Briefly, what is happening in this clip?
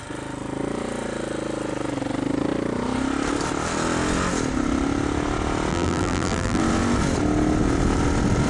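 A motorcycle pulls away from a stop, heard from the rider's camera.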